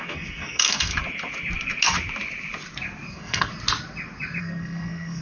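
Socket ratchet clicking, with a few sharp metallic knocks, as a 15 mm nut is worked loose on a motorcycle footrest-plate bolt. Birds chirp near the end.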